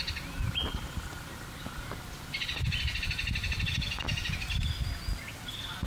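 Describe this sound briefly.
Birds calling at dawn: many short, separate chirps and calls.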